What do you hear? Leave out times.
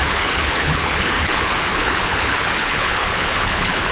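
Shallow river water running steadily over a gravel riffle. A few short, high, falling chirps come through it.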